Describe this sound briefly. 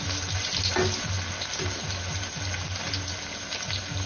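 Bok phool (agati flower) fritters in gram-flour batter deep-frying in hot oil in a steel kadai, a steady sizzle with crackling pops.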